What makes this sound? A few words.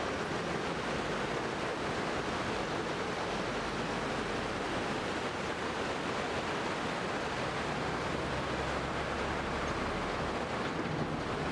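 river rapids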